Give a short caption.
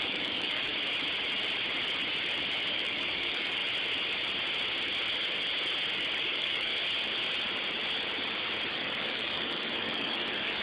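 Steady, loud drone of a light aircraft's engine and propeller heard inside the cabin in cruising flight, with faint steady engine tones under a loud rushing hiss.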